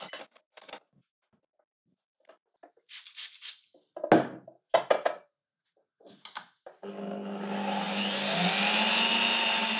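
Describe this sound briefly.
Benchtop drill press: a few knocks and clicks as a glass jar is set in place.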